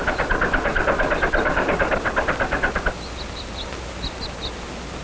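Allis-Chalmers farm tractor engine running, a rapid even putt-putt of about nine pulses a second that cuts off about three seconds in. Faint bird chirps follow.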